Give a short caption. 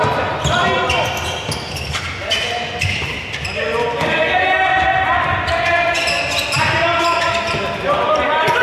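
Voices shouting and calling in a large sports hall, carrying on throughout, with the occasional knock of a futsal ball struck on the hard court.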